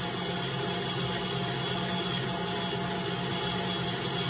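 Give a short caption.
KitchenAid stand mixer motor running steadily, its wire whisk beating instant coffee, sugar and hot water into a thick whipped cream.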